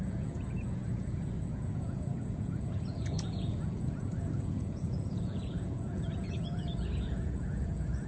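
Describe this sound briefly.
Outdoor natural ambience.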